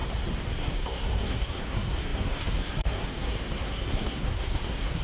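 Night insects, crickets among them, trilling steadily in a high-pitched chorus over a low, steady rumble.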